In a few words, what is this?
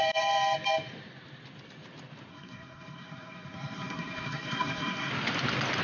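steam whistle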